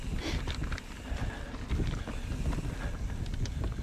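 Mountain bike rolling along a dirt singletrack trail, with wind buffeting the microphone and the bike's chain and frame rattling over bumps in many short clicks.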